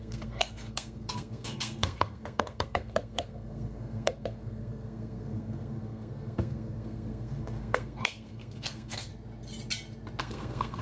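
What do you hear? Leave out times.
Sharp clicks and taps while eating at a table.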